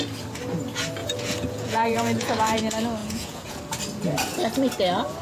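Metal fork clinking and scraping against a metal pan while forking up pancit noodles, in a string of short sharp clicks.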